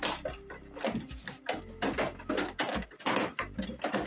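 Irregular plastic knocks and clicks from a Kyocera laser printer's scanner unit being gripped and shifted by hand.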